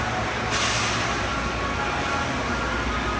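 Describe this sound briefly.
Steady gym room tone: a low hum with an even hiss, such as a running fan gives.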